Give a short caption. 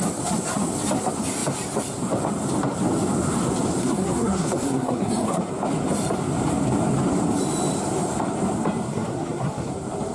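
GWR prairie tank steam locomotive pulling away with a train.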